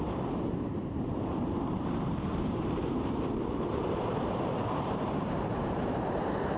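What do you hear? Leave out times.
Rushing wind blasting over the camera microphone in skydiving free fall, a loud steady roar.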